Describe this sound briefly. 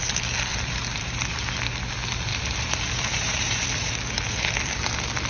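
Food sizzling.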